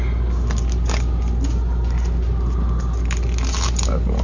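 Trading-card booster pack wrapper being torn open and crinkled by hand: short crinkling tears about a second in and a busier cluster of them near the end, over a steady low electrical hum.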